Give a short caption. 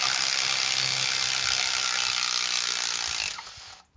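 Kobalt XTR 24-volt impact driver hammering in reverse, backing fasteners out of a log.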